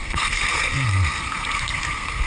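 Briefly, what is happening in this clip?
River water rippling and splashing around a kayak as it is paddled through a shallow riffle.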